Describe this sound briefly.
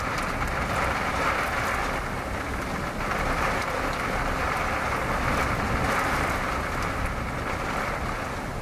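Thunderstorm.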